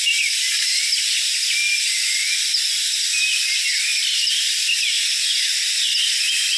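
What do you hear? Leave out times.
Forest ambience: a steady high hiss with thin, unbroken high-pitched insect buzzing and scattered short chirps, and a few faint clicks.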